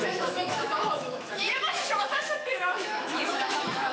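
Young players chattering over one another in a room, with a few sharp clicks of wooden chess pieces being set down on the boards.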